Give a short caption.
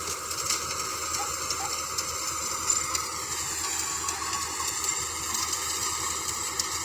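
Kobelco SK200 hydraulic excavator's diesel engine running steadily.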